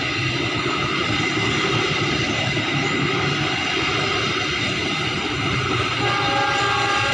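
Passenger train coaches rolling past on the rails, a steady rolling noise with thin steady high tones over it. A train horn sounds briefly near the end.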